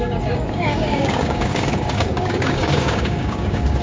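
Outdoor background of people talking at a distance, with faint bird calls and a few scattered clicks.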